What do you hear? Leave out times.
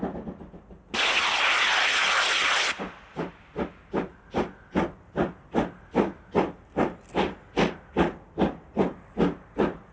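DR class 01.5 Pacific steam locomotive working hard with a passenger train.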